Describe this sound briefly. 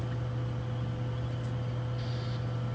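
A steady low mechanical hum.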